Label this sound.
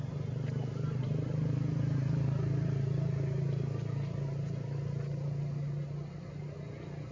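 engine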